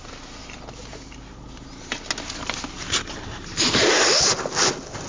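Rustling and scraping handling noise with scattered clicks over a low steady hum; the loudest is a scraping rustle about three and a half seconds in.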